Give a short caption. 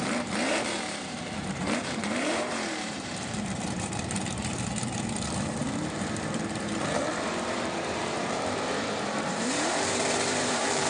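Naturally aspirated V8 drag cars at full throttle. First a car runs down the strip.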